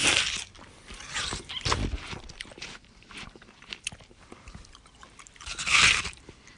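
Knife slicing through a raw onion on a wooden cutting board: a few soft, faint crunches, irregularly spaced.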